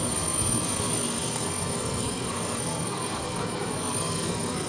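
Tu-154B-2 airliner's jet engines heard from the ground, a steady rush of noise with no break.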